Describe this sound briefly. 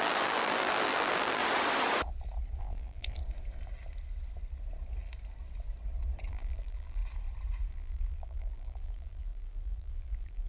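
Shallow river riffle rushing over stones, heard above the water.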